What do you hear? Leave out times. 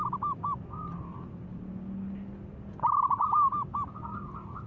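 Local zebra dove (perkutut) singing.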